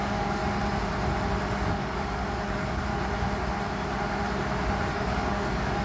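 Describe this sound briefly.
Horizontal directional drilling rig's engine running steadily.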